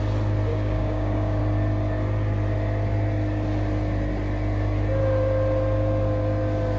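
Motorboat engine running at a steady speed under way, a loud, even drone.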